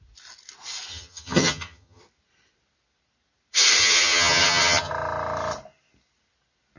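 Gravity-feed airbrush spraying paint in one burst of about two seconds: a loud steady hiss that turns into a lower, buzzier sputter for its last second before cutting off. Before it come quiet handling sounds and one sharp knock.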